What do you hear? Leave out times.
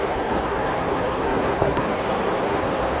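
Steady rushing of a flowing stream, with a few faint scattered clicks.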